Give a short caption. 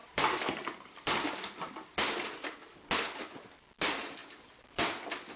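A plastic fax machine being smashed with a bat.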